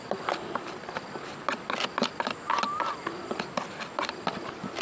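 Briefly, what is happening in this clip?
Knife clicking and scraping against a bowl as shredded green papaya is pushed and mixed.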